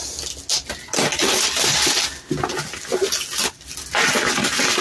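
Clear plastic shrink wrap crinkling and tearing as it is pulled off a long cardboard box, in several short spells with brief pauses between.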